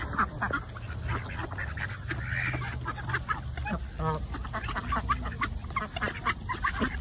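A flock of mallards, white domestic ducks and Canada geese calling, with many short overlapping quacks and honks throughout.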